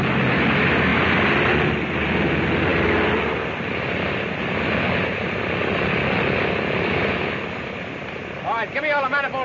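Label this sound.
aircraft engine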